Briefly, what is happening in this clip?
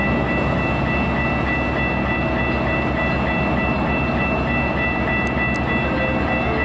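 Metra bilevel commuter train standing at the platform: a steady low rumble with a thin high whine held throughout.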